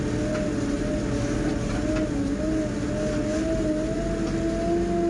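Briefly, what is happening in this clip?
Pick-and-carry mobile crane's diesel engine running steadily under way, heard from inside its cab.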